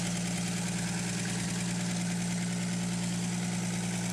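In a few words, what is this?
truck engine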